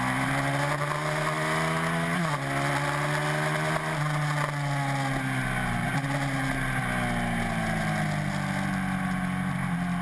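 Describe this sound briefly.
A 1987 Ducati TT1 racing motorcycle's V-twin engine, heard onboard at racing speed. Its revs climb with quick upshifts several times.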